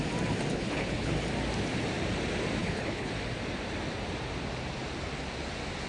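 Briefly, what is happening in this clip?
Surf washing on a sandy beach, mixed with wind rumbling on the microphone.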